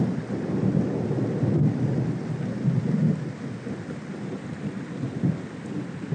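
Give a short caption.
Thunder over steady rain.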